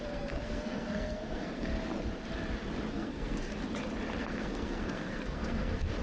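Sport-On Explorer electric-assist off-road handcycle riding a dirt trail: a steady whine from its drive motor that wavers slightly in pitch, over the low rumble of tyres on dirt and wind on the microphone. A few sharp clicks of gravel and rock come through.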